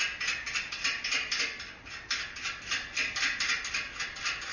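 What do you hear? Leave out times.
Metal clicking and rattling from a threaded levelling foot being screwed onto a machine stand's leg: a few short bursts of clicks.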